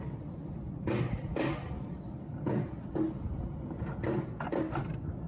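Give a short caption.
Alpine mountain coaster cart rolling slowly along its steel rails, over a low rumble.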